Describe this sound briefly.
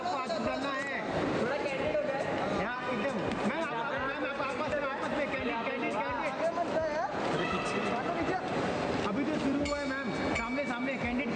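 Several people's voices talking and calling out over one another without pause, too jumbled for any words to come through.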